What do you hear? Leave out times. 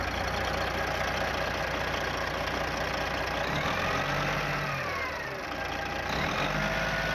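1989 White truck's turbocharged diesel engine idling steadily.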